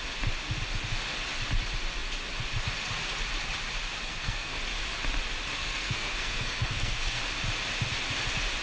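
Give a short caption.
Steady rush of an underground river flowing over rocks, with irregular low thumps from wading through the water and jostling the camera.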